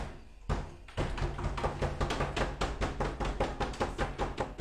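Loud knocking and banging on a door, two separate knocks at first and then a rapid run of several blows a second from about a second in, over a steady low hum.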